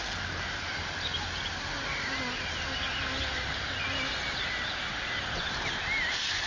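Rural outdoor ambience with small birds chirping in the background, many short quick calls throughout. A brief rustle comes near the end.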